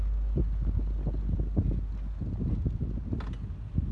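Wind rumbling on the microphone while riding a pedal car, with irregular knocks and rattles from the vehicle rolling over the road. The low rumble is heaviest in the first half-second.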